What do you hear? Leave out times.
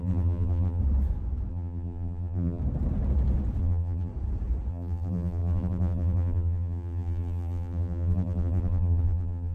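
Bus on the move.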